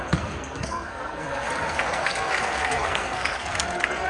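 Futsal ball being kicked and striking the hard indoor court, a sharp knock about a third of a second in and a few lighter touches, over voices calling out in the echoing sports hall.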